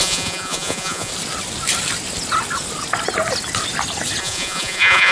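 Wild animal calls in the bush: faint scattered chirps and clicks, then a louder burst of rapid calls about five seconds in.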